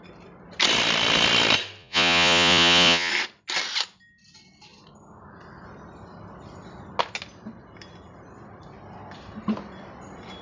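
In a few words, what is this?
air tool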